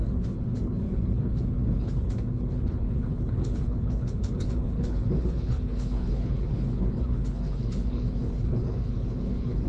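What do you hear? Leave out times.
Passenger train running along the track, heard from inside the carriage: a steady low rumble with scattered light clicks and rattles.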